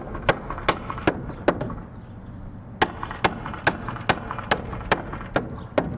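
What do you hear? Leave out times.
Hammer striking a diagonal wooden brace nailed to a stud wall frame, knocking it loose.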